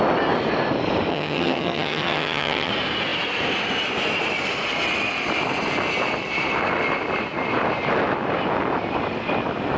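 KC-135 Stratotanker's four jet engines passing low overhead: a steady loud rush with a whine that slides down in pitch as the aircraft goes past and away.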